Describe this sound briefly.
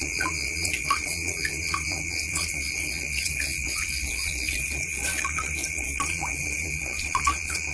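Water dripping and trickling into a plastic basin full of water: a continual run of quick, irregular plinks and small splashes. A steady high-pitched tone runs underneath.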